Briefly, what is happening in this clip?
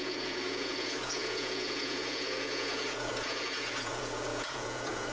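A drill press running, its twist drill cutting a clearance hole for a 5/16-inch bolt through quarter-inch metal angle held in a vise.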